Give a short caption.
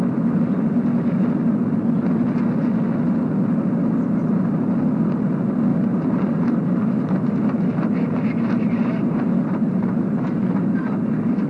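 Steady rumble of road and wind noise from a police cruiser driving at around 110–120 mph, heard inside the car.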